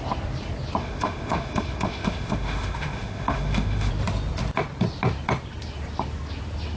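Cleaver chopping red chilies on a wooden chopping board: a run of sharp knocks about four a second, a louder cluster of strokes a little over four and a half seconds in, then a few scattered chops.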